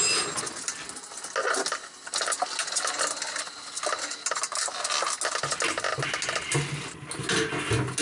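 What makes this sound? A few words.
bicycle kickstand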